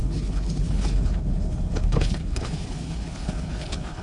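Car on the move heard from inside the cabin: a steady low engine and road rumble with a few light clicks and knocks, getting a little quieter after about two and a half seconds.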